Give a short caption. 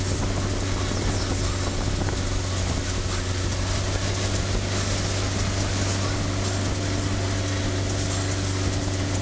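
Motorboat engine running steadily while towing a wakeboarder, a low even drone, over the rush of the wake and wind buffeting the microphone.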